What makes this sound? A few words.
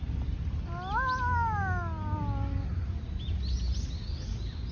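animal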